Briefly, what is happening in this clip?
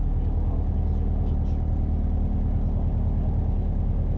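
Piper PA-28 light aircraft's piston engine and propeller running steadily, a loud even drone heard from inside the cockpit.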